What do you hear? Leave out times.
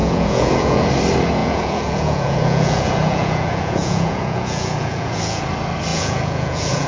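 Stiff stick broom sweeping wet concrete in regular swishing strokes.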